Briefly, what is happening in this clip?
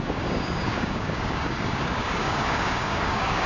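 Crane engine running steadily while it lifts a heavy beam, over constant traffic rumble.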